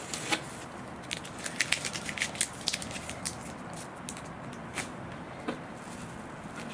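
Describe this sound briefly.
Masking tape being picked at and peeled off a molded carbon glider wing, crackling and tearing in short bursts with sharp clicks of handling in between.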